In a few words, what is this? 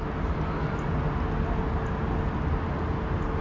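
ambient noise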